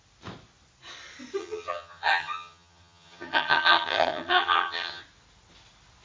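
A young man's wordless vocal outbursts in two short bursts, laugh-like.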